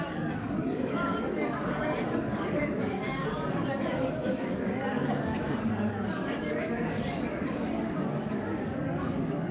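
Many people chatting at once in a large, echoing room. The voices overlap into a steady, indistinct murmur with no single speaker standing out.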